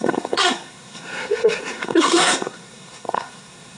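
A baby straining to poop, grunting. There is a creaky grunt near the start and a louder, higher strained vocal sound a little past halfway.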